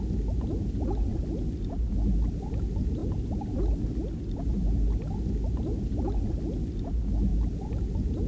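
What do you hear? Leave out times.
Steady low bubbling and gurgling of water, dense with small pops and unchanging throughout.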